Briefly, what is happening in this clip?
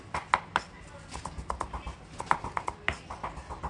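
Kitchen knife chopping and mincing shallots on a round wooden chopping board.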